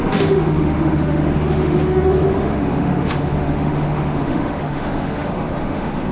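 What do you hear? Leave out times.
Hino PDG-KV234N2 city bus heard from inside while under way: the diesel engine's pitch rises as it pulls away, falls, rises and eases off again, over a steady road rumble.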